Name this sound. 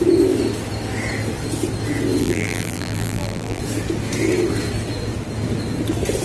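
pigeon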